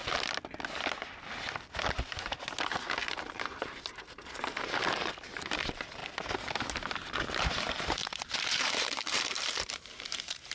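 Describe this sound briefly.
Paper wrapper crinkling and tearing as it is peeled open by hand.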